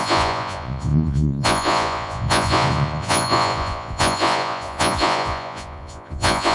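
A Glock 43X 9mm compact pistol fires about seven shots at a slow, steady pace, roughly a second apart. Each shot is followed by the ring of a struck steel target.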